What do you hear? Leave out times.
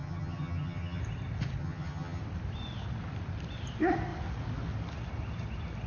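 A dog barking off and on.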